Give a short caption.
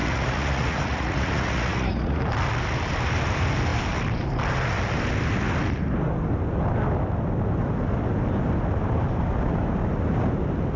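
Airflow from a paraglider in flight buffeting the microphone of a pole-mounted camera: a loud, steady rumbling rush.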